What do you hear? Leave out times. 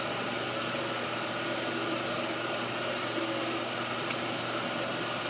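Steady machine hum of a running three-phase converter, holding several fixed tones.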